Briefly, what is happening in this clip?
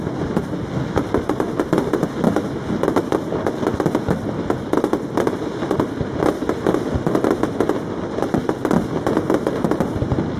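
Castillo aerial fireworks display.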